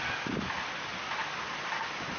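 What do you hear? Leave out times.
Small birds chirping repeatedly in short runs of high notes, with occasional soft, wet squelches of hands rubbing masala paste into a whole plucked duck.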